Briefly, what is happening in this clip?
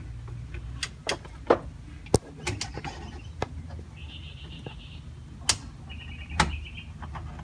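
Knocks, clicks and clunks of a golf cart's seat cover being lifted and propped open on a wooden yardstick, with a few sharp knocks standing out over a low steady rumble.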